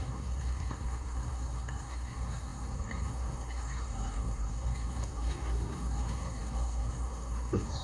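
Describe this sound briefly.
Steady high-pitched chorus of insects buzzing in tropical palm-forest undergrowth, over a low rumble, with a few short chirps.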